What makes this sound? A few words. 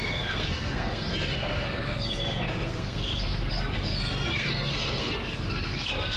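gull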